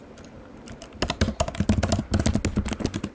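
Typing on a computer keyboard: a few faint keystrokes, then a quick run of louder key presses from just under one and a half seconds in, as a short command is typed.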